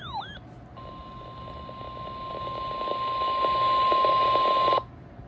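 A RadioShack NOAA weather radio sounding its alert: a brief warbling alarm, then the steady 1050 Hz NOAA Weather Radio warning tone, one high pitch growing louder for about four seconds before cutting off suddenly, signalling a severe thunderstorm warning.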